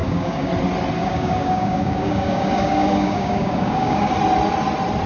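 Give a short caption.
Southeastern Class 395 Javelin electric multiple unit pulling out of the station: a steady electric traction-motor whine whose pitch edges slowly upward as it gathers speed, over the rumble of wheels on rail.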